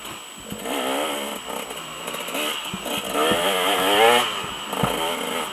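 Dirt bike engine, muffled, revving up and down with the throttle as the bike rides a bumpy dirt trail, loudest about three to four seconds in, with a few short knocks from the bumps.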